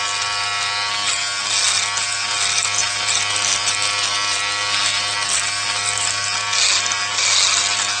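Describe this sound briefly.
Electric shaver running continuously with a steady buzzing hum.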